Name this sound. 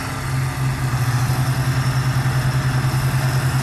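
bulldozer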